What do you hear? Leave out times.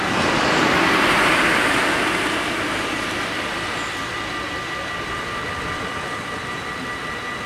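Level-crossing warning bells ringing steadily.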